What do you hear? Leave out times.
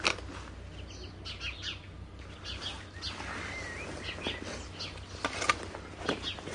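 Birds chirping and singing, with rustling and handling noise as a rifle and camouflage cloth are moved about.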